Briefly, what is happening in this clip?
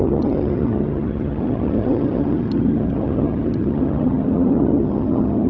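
Jet engine noise of two fighter jets flying overhead in formation: a loud, steady rumble.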